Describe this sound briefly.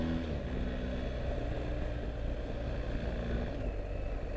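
BMW R1250 GS flat-twin engine running as the bike rides along, with road and wind noise.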